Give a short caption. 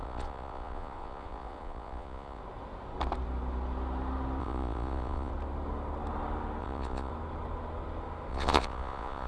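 A car's engine and tyre noise heard from inside while driving in traffic.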